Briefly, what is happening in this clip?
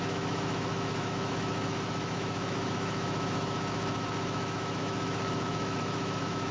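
High-pressure breathing-air compressor, an American Bristol SKD-36V with a 20 hp Ingersoll Rand H15T4 compressor, running steadily under load while filling an air bottle. It makes an even mechanical hum with a few steady tones and no change in pace.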